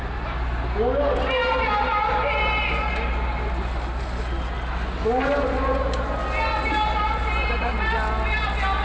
government dispatched police to deal with students, Protest, University students gathered to protest the government, Occupied Executive Yuan
Riot police in violent protests expelled students, All people with a strong jet of water rushed, Riot police used tear gas to attack people and students
Binaural recordings
Taipei City, Taiwan, 24 March 2014